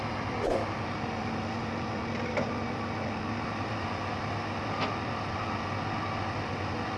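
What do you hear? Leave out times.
Hitachi hydraulic excavator's diesel engine running steadily while it digs and loads soil into a dump truck.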